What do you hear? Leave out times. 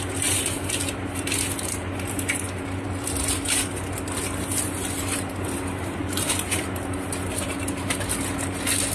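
A mother dog licking her newborn puppy clean: an irregular run of quick wet licking clicks, over a steady low hum.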